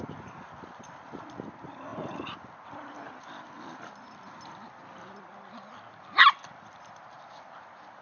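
Dogs playing, with faint scuffling, then a single short, loud bark about six and a half seconds in.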